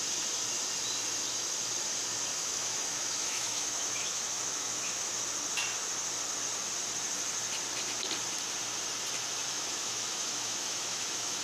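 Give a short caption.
Steady high-pitched drone of a late-summer insect chorus, with a few scattered sharp taps.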